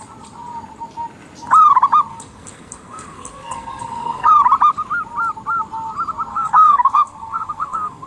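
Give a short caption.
Zebra dove (perkutut) cooing.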